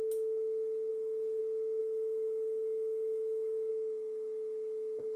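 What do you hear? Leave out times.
Steady 440 Hz test tone from a speed-calibration test tape playing on a NAD 6155 cassette deck, with a few faint ticks. The tone sits at about 441 Hz, a touch fast, while the capstan motor speed is trimmed toward pitch.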